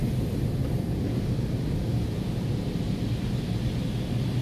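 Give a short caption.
Automatic tunnel car wash heard from inside the car: a steady low rumble of the wash brushes and water working over the body and windshield.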